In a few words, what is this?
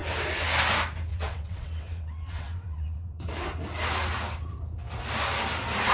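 rustling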